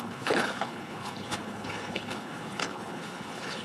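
Handling noise from golf pushcart parts: one sharp knock about half a second in and a couple of fainter clicks, over a steady outdoor background hiss.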